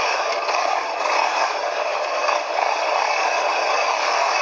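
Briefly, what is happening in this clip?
Quad bike riding over rough ground.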